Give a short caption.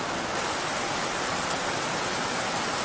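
Steady rain-like noise, an even hiss with no pattern or break, used as the masking track of a subliminal recording to hide quiet spoken affirmations.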